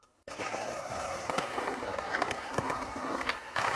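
Skateboard wheels rolling on concrete, starting suddenly about half a second in, with scattered clicks and knocks from the board. A louder scraping burst comes near the end.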